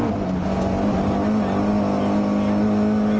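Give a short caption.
Ford historic rally car's engine heard from inside the cabin, running hard under load. Its pitch falls and climbs again several times.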